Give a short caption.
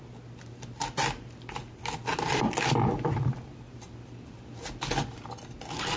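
Raw cauliflower being broken apart and cut into florets: irregular crisp snaps, cracks and tearing as leaves and stems are pulled off and a knife cuts through the stalks on a cutting board. A faint steady low hum runs underneath.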